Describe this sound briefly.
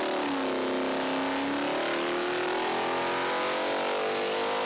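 Supercharged 406 small-block Chevy V8 with a belt-driven centrifugal supercharger making a full-throttle dyno pull, its pitch rising steadily as it sweeps from 4,000 to 6,500 rpm.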